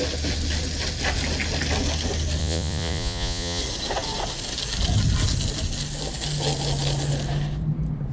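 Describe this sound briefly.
Garden hose pistol-grip nozzle spraying water onto a mower, a steady hiss of spray and splashing, with a couple of dull low thumps.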